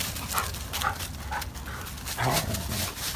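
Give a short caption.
Two Siberian huskies play-fighting on dry fallen leaves: leaves crackling and rustling under their paws, with brief dog vocalizations and panting mixed in.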